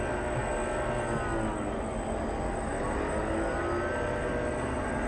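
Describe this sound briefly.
Drive motors and propellers of a 1:40 radio-controlled model catamaran ferry (Fjellstrand Flying Cat), heard from a camera on board. They make a steady running whine of several tones that rise and fall in pitch, over a constant low rumble and a thin high steady tone.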